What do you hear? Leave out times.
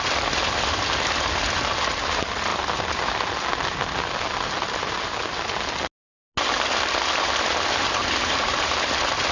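Rainwater gushing from a white plastic pipe and splashing onto a brick ledge and puddled ground, mixed with rain falling on the wet ground: a steady, dense splashing hiss.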